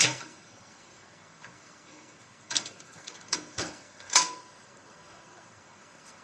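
Stainless-steel lid of a vertical autoclave being put on and closed over its chamber: about five sharp metal knocks and clanks, one just after the start and the rest between two and a half and four and a half seconds in, the last and loudest ringing briefly.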